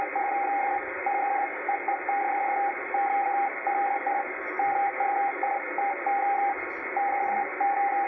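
Morse code (CW) from an amateur radio transceiver's speaker: a single steady beep keyed on and off in dots and dashes at a brisk, even pace. Constant receiver hiss runs underneath.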